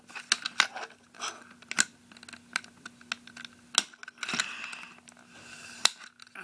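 Plastic Transformers toy car being handled and turned over in the hands: irregular sharp clicks and taps of its plastic parts as its tabs are worked at.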